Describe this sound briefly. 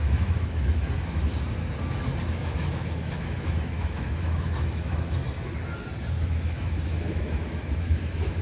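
CN manifest freight train's cars rolling past on the track: a steady low rumble of steel wheels on rail.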